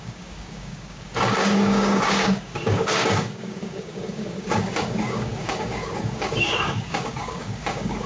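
Photocopier running a copy: a loud motor whir starts about one and a half seconds in with a second burst just after it, then the machine carries on with a run of light clicks and ticks.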